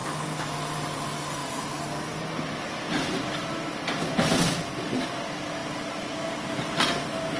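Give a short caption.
Hitachi Zaxis 200-5G excavator running under load, its diesel engine steady under a wavering hydraulic whine. A few sharp knocks sound as it works rocky ground.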